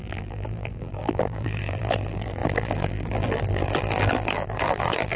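Cardboard box and folded paper manual being handled: scattered rustles and taps, which become denser and louder about three and a half seconds in.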